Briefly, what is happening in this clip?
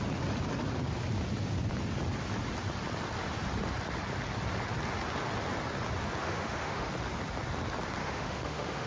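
Heavy rain pouring in a thunderstorm, a steady dense hiss.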